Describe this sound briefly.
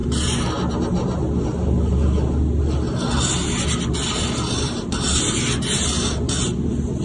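Prismacolor alcohol marker's broad tip rubbing across paper, faintly, in a series of short strokes with brief pauses between them.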